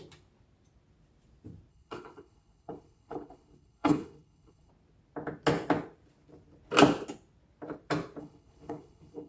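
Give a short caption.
Screwdriver knocking and scraping against the plastic top panel of a Panasonic top-loading washing machine as the panel is worked loose.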